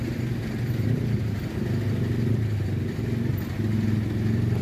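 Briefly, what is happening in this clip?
Engines of slow, congested traffic, with motorcycles close by and buses and a truck around them, making a steady low noise that swells and eases as the vehicles creep forward.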